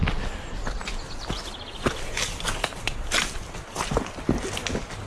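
A trail runner's footsteps going downhill on a wet, muddy trail: a quick, irregular run of footfalls and scuffs on soft ground and stones.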